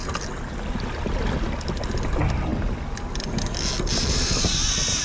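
Wind buffeting the microphone and water sloshing aboard an open fishing boat, with a few light knocks about halfway through as a Cannon Magnum downrigger is handled.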